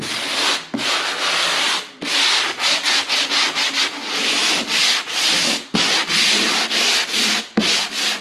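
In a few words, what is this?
sanding block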